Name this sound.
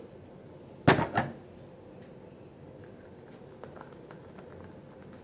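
plastic bottle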